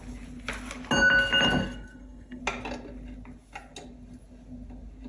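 Metal bicycle crankset parts and tools being handled: one sharp metallic clink about a second in that rings on for about a second, then a few light taps and clicks.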